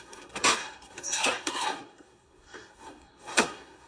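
Hard plastic cargo bay doors of a vintage GI Joe Defiant space shuttle toy being slid and pried open by hand: plastic scraping and rubbing through the first two seconds, then one sharp plastic click near the end.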